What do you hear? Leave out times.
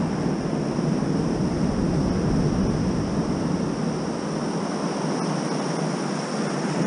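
Ocean surf washing in the shallows close to the microphone: a steady rush of breaking whitewater that swells and eases.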